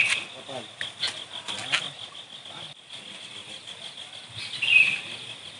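Evening forest ambience: insects chirping in a steady, rapidly pulsing high trill, with a short bird chirp just after the start and again about four and a half seconds in.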